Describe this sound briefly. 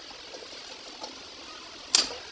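Steel parts of an excavator track roller being struck.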